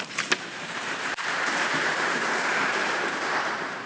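Audience applause: a few separate claps at first, building into steady clapping about a second in, then thinning out near the end.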